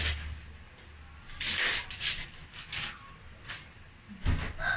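Knife cutting cabbage on a cutting board: a few sharp knocks, the loudest about two seconds in, and a dull thump near the end. A rooster begins crowing just at the end.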